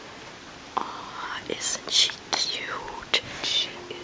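Soft whispering, with a few sharp clicks between the whispers.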